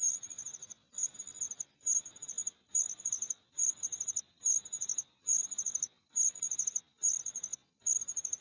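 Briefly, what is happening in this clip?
Common cuckoo chick begging.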